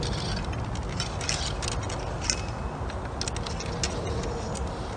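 Steel ramrods clinking and scraping in several musket barrels as the cartridges are rammed home: a scatter of light metallic ticks at irregular moments over a steady low rumble.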